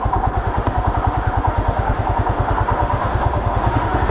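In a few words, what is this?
motorcycle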